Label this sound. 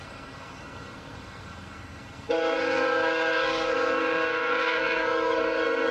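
train horn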